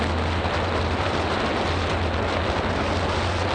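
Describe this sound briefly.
Steady wind rumbling on the microphone of a bike-mounted camera during a fast road-bike descent, under an even hiss of rain on the wet road.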